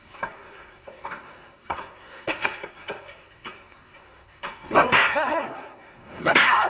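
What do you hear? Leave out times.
A prisoner being beaten in a torture scene.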